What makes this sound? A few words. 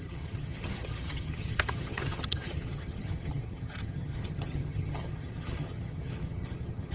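footsteps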